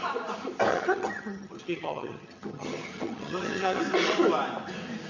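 Actors' speech on stage, broken by coughing.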